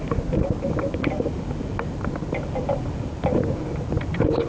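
Handling noise on a handheld camera: scattered light clicks and taps, a sharper click about two seconds in and a cluster of louder knocks near the end.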